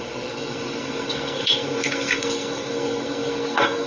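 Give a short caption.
Light glass taps and clinks from a small bitters bottle and shot glasses being handled.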